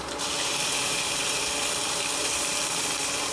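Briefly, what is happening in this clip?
Sliced onion frying in oil in a nonstick pan with light, scattered crackling.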